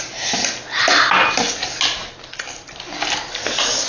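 Metal spoon clinking and scraping against a plate while noodles are scooped up and eaten: irregular light clinks, the sharpest about a second in.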